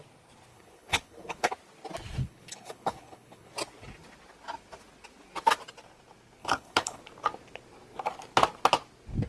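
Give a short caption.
Plastic snap clips of a Dell Latitude 5490 laptop's bottom cover clicking and popping loose as a plastic spudger pries the panel away from the chassis: an irregular string of sharp clicks and snaps.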